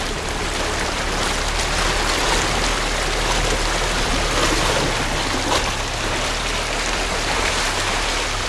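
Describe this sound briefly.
Toyota RAV4 driving through puddles and mud on a flooded track, its engine a low hum under a steady rush and splash of water against the body.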